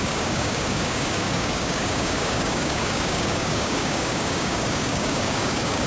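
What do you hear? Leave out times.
Victoria Falls on the Zambezi River: a loud, steady rush of a huge volume of water pouring over the falls, unchanging throughout.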